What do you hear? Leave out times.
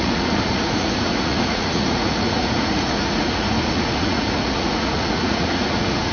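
Steady mechanical drone with a constant high whine, unchanging throughout.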